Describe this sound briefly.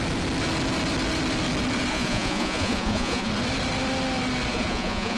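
Suzuki GSX-R1000 K3's inline-four engine at racing speed, heard from on board the bike.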